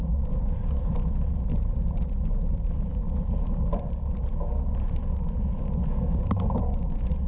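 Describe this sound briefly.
Steady loud low rumble of riding noise on a bicycle in an off-road race: wind buffeting the camera's microphone together with tyre and bike rattle, unbroken throughout.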